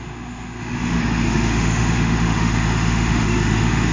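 Diesel engine of a rice combine harvester running steadily as it cuts ripe rice, a steady hum that grows louder about a second in.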